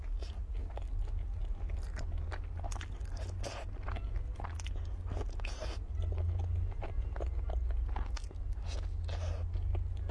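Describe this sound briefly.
Close-miked mouth sounds of a person biting and chewing a soft pastry: repeated wet smacks and small crunches, over a low steady hum.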